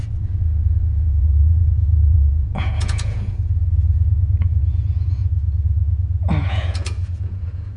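Two heavy exhales of effort, about two and a half and six and a half seconds in, from a man straining under a truck, over a low steady rumble.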